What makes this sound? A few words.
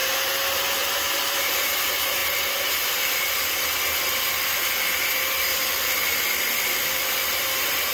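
power tool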